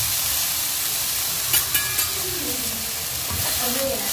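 Seasoned, marinade-soaked shredded pork sizzling with a steady hiss as it is stirred and tossed in a hot nonstick pan with chopsticks and a spatula. A few utensil clicks against the pan come a little under two seconds in.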